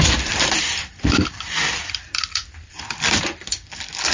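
Cardboard box being pulled, scraped and cut with a box cutter: bursts of rustling and scraping with a few sharp knocks, the sharpest about one and a half seconds in, then a cluster around three seconds in.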